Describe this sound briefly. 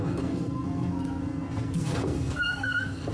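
BTZ 5276.04 trolleybus standing at a stop with its doors open, a steady electrical hum running under the noise.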